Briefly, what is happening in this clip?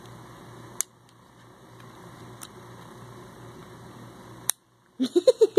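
Plastic switch on a fidget toy being flipped: sharp single clicks at uneven gaps, five in all.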